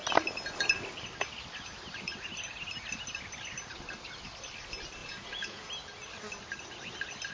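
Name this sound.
bell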